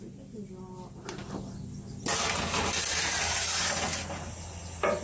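A metal roasting pan is slid into a wood cook stove's oven, scraping along the rack for about two seconds, followed by a single light knock.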